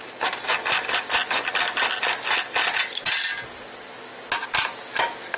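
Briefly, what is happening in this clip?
Screws being worked out of the LCD monitor's metal chassis and its circuit boards being handled: irregular sharp clicks and metallic taps, some in quick runs.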